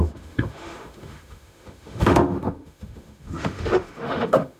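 Handling noise from a braided stainless steel supply hose being unscrewed by hand from a quarter-turn shutoff valve. A couple of light metal clicks come first, then several short scraping rustles as the fitting and hose are worked loose.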